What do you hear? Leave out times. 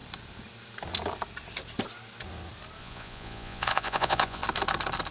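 Nuts being tightened by hand tool onto the solar panel bracket bolts from under the van roof: a few single knocks.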